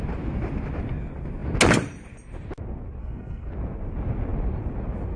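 Barrett M82/M107 .50-calibre semi-automatic rifle firing two shots about four seconds apart, each a sharp blast with a short ringing tail, over a steady low rush of background noise.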